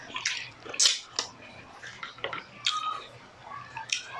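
Close-miked eating sounds: a string of sharp, wet clicks and smacks from chewing and from fingers picking apart grilled milkfish, the loudest about a second in.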